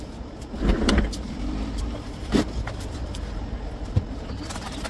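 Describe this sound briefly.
Household handling sounds while tidying a bedroom: scattered knocks and bumps of things being picked up and set down.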